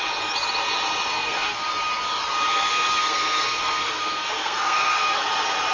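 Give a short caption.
Hand-held hair dryer running steadily, its motor whining at one fixed pitch over the rush of air as it blows across wet acrylic paint.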